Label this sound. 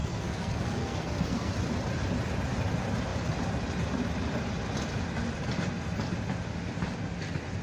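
diesel locomotive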